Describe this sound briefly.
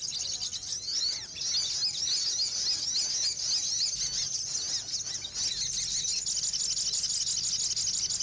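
Olive-backed sunbirds (sogok ontong) calling in a busy bird-lure recording: a dense, unbroken chorus of rapid, high-pitched chirps and trills from many birds at once, played to draw wild sunbirds in.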